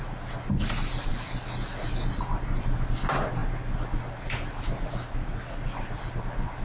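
Whiteboard eraser rubbing across the board, a hissing wipe about half a second in that lasts about a second and a half. Two sharp clicks follow, then faint marker squeaks on the whiteboard near the end.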